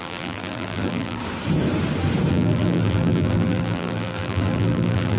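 Steady rain with a long roll of low thunder that builds about one and a half seconds in, peaks in the middle and swells once more before fading near the end.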